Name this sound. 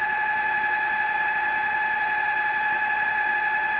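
motor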